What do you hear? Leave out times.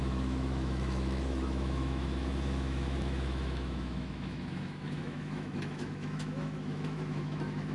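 Jeep engine running steadily while driving up a dirt trail, heard from on board.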